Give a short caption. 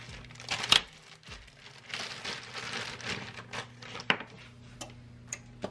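Aluminium foil crinkling, with irregular small clicks and rustles as pieces of potato are set down on it. A steady low hum runs underneath.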